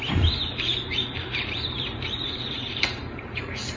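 Pit bull mix puppy whining in a run of short, high squeaks, several a second, at being teased. There is one low thump about half a second in.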